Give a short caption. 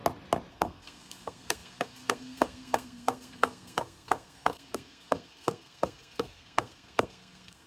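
Wooden mallet tapping wooden plugs into the counterbored screw holes of a wooden boat's nameboard trim.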